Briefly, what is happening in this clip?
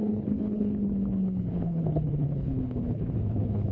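Renault Clio 172 Phase 1's 2.0-litre four-cylinder engine at hard track pace, heard from inside the cabin: a loud engine note that climbs and falls with the revs, dipping sharply and recovering several times as it changes gear.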